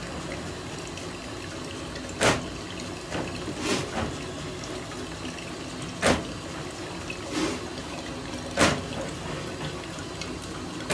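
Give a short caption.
Water running steadily.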